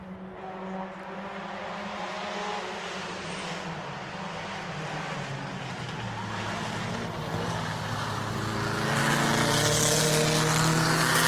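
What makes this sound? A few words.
race car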